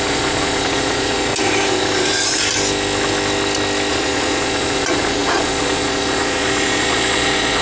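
Mango pieces in thick sugar syrup bubbling in a steel pot over a steady hum, with a steel spatula clinking against the pot twice, about one and a half and five seconds in.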